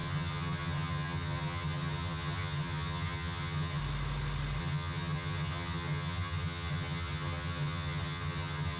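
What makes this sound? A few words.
diesel engine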